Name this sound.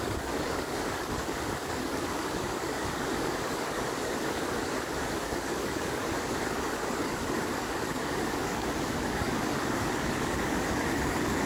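river rapids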